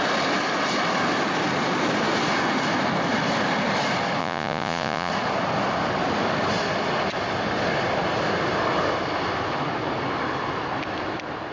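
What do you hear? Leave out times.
Boeing 737 jet engines at takeoff power during the takeoff roll and climb-out.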